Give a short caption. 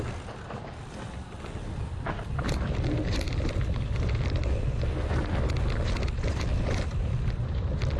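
Wind rushing over the camera microphone as a mountain bike rides a dirt trail, with tyre noise and frequent clicks and rattles from the bike over rough ground.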